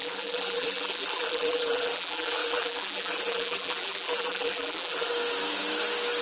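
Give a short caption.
Blue Helix upright vacuum cleaner running on carpet, sucking up scattered bits of debris as it is pushed back and forth. A steady motor whine, with a lower hum that wavers up and down with each stroke.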